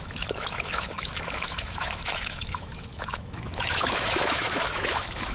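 Shallow water splashing and trickling as a striped bass is released at the water's edge, its tail kicking in the wash. The splashing grows louder about two-thirds of the way in.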